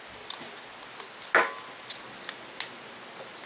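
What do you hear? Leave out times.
Small sharp clicks and ticks of fingers working a raw pond smelt on a wooden cutting board as its gills and innards are pulled out by hand.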